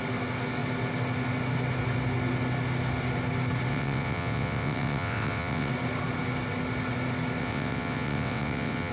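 A steady machine hum with a hiss over it, like a fan or household appliance running, with two faint ticks in the second half.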